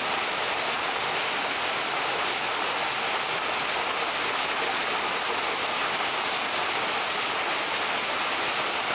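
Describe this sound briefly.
Steady rush of flowing stream water, unchanging throughout.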